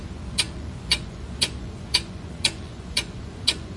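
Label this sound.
ticking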